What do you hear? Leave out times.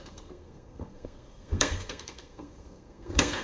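Suzuki Raider 150 motorcycle being kicked over on its kickstarter with the ignition off.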